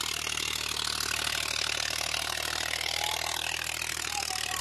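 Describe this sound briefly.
Eicher 557 tractor's three-cylinder diesel engine running steadily while the tractor sits stuck in soft soil with a disc harrow hitched behind, its rear tyres dug in.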